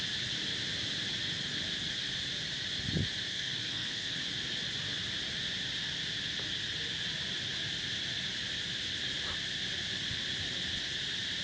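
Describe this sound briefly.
A steady, high-pitched insect chorus droning without a break, with a few faint knocks underneath.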